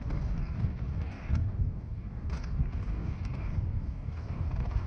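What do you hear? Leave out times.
Wind buffeting the microphone over the rumble and clatter of a YT Tues downhill mountain bike rolling fast over a rough dirt trail.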